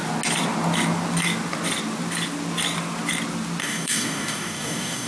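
Threaded head cap of an immersion UV-C lamp being screwed hand-tight onto its quartz glass sleeve: a string of faint ticks and scrapes from the thread, with one sharper click about four seconds in.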